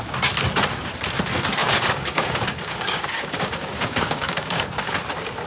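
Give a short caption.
Wooden dock cracking and splintering as a motor yacht's bow grinds into it: a dense, continuous run of sharp snaps and crackles. The yacht is being driven forward by thrusters stuck in gear.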